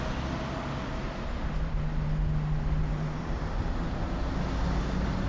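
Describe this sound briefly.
Road traffic passing on a nearby street.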